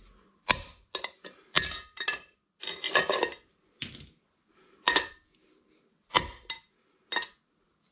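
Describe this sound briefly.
Hammer blows ringing on steel, driving a wheel-bearing race into a GMC Sierra 3500 dually's rear hub.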